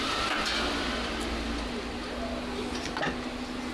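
Tableware clinking: a couple of sharp knocks in the first second and one more a little after three seconds, over a steady low hum of restaurant background.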